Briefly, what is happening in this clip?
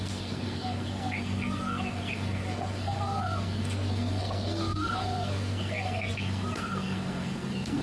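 Birds calling.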